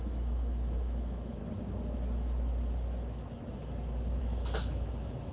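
Train running, heard from inside the carriage as it moves along a station platform: a steady low rumble, with one short clack near the end.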